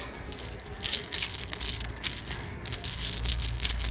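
Crankbait and its treble hooks rattling and clicking irregularly as a small hooked bass is held and wriggles in hand.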